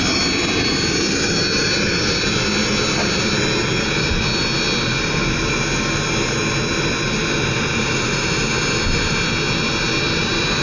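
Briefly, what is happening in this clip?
Diesel hydronic heater running.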